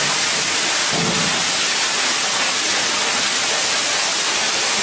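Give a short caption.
Steady rush of underground water falling and splashing in a cave passage, an even noise with no let-up.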